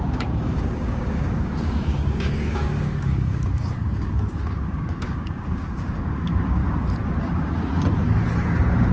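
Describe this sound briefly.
Road traffic passing on the adjacent road.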